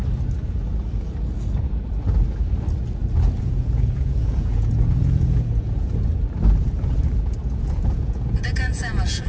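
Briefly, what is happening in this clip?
Inside a moving car: a steady low rumble of the engine and tyres on a wet, rutted unpaved road, with the odd knock from the bumps.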